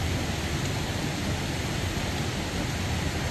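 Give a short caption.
Steady hiss of heavy rain, with a low rumble beneath it.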